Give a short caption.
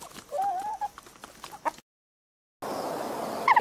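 Chickens clucking.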